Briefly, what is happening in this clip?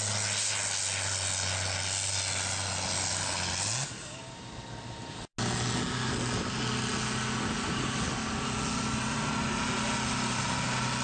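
Volvo BM farm tractor's diesel engine running hard under load, pulling a weight-transfer sled.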